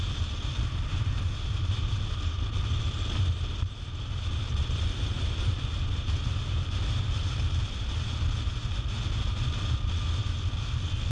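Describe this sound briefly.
Motorcycle riding at road speed: wind rushes over the microphone on top of a low engine and tyre rumble.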